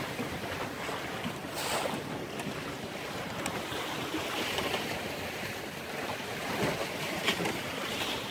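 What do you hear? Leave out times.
Wind buffeting the microphone over the rush of choppy water along the hull of a small sailboat under sail, with irregular louder splashes as the boat meets the chop.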